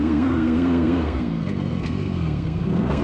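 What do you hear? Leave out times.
Carbureted 2011 Yamaha YZ250F's single-cylinder four-stroke engine, recorded on the bike while riding, revving up and falling back over and over as the throttle is opened and closed.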